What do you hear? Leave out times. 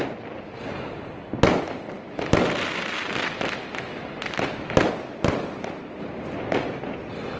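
Fireworks going off.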